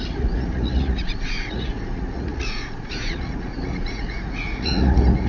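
Wind buffeting the microphone with a low rumble that grows louder about four and a half seconds in, over repeated short, harsh calls of gulls in the background.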